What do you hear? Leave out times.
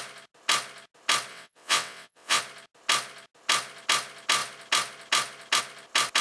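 Calendar flaps of a TWEMCO RC-12A flip clock snapping over one after another as the day, date and month leaves turn.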